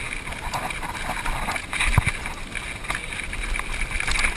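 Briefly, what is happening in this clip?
Mountain bike rolling down a rocky dirt trail: tyres crunching over rock and gravel and the bike rattling, with frequent knocks over the bumps.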